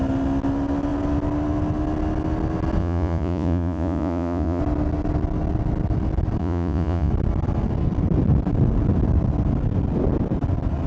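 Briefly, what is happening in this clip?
KTM 125 Duke's single-cylinder 125 cc engine under throttle, its pitch climbing slowly as the bike gathers speed.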